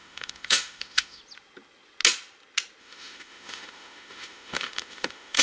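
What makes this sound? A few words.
fastening tool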